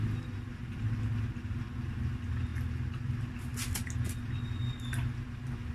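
Chewing and eating pizza close to the microphone, over a steady low hum. A few light crackles, the loudest about halfway through, as a slice is lifted from the paper-lined box.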